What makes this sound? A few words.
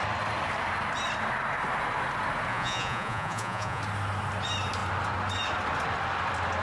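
bird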